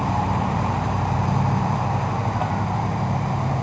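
A steady low engine-like hum, as of a motor idling, under a constant noisy outdoor hiss.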